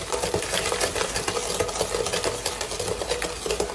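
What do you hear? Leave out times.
Wooden spoon stirring egg into creamed butter and sugar in a glass bowl.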